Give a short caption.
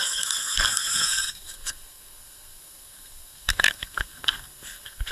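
Handling noise on the camera's own microphone.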